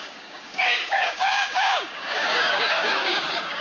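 Theatre audience laughing, with a high, strangled puppet voice for the parrot sounding a few short notes from about half a second in, the last sliding down in pitch. The voice comes while the performer is drinking from a glass, as the ventriloquist's gag.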